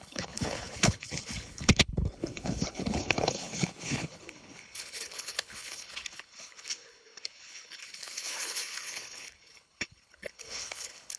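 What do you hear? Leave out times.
Handling noise on the camera's microphone as it is bumped and rubbed, with dry leaves rustling and crunching.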